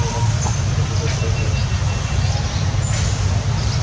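Outdoor background: a steady low rumble, with a few faint, brief high chirps over it.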